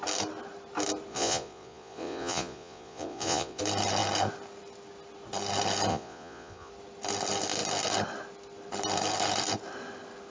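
Stick-welding arc from a 2 mm electrode on thin steel sheet, crackling and sputtering in about eight short bursts of a second or less as the arc is struck and breaks off again while tacking, over a steady faint hum.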